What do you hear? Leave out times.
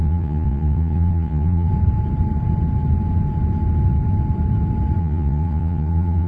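Steady low roar of a Boeing 787 Dreamliner's engines and rushing air, heard from inside the passenger cabin during the climb after takeoff.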